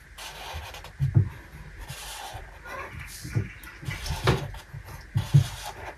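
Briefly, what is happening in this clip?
Felt-tip marker rubbing and scratching on paper in short, irregular strokes as rectangles are drawn, with a few soft thumps of the hand or pen against the pad.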